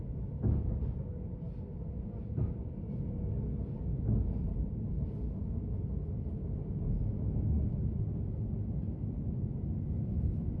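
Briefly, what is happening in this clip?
ET2M electric multiple unit heard from inside a carriage while under way: a steady low rumble.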